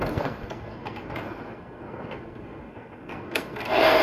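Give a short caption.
Plastic LEGO Technic pieces clicking and rattling as they are handled and fitted.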